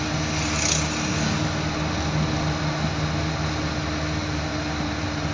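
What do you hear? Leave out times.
Cabin noise of a car driving along a town street: a steady engine hum under road and tyre noise.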